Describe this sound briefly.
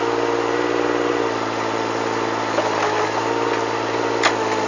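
Terex TC16 mini excavator's diesel engine running steadily.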